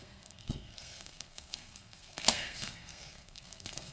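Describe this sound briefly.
Clear plastic shrink-wrap being torn and peeled off a cardboard box: irregular crinkling and crackling, loudest in a few sharp bursts.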